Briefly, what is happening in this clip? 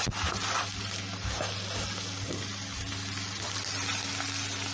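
Wooden spoon stirring and stir-frying cooked rice into chicken in tomato sauce in a steel pan, with irregular scrapes and knocks against the pan over a light sizzle and a steady low hum.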